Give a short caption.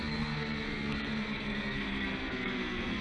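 Kyosho Quatrox Eye mini quadcopter's electric motors and propellers whining loudly, heard through its own onboard camera. The pitch sags slowly as the throttle eases and the drone sinks.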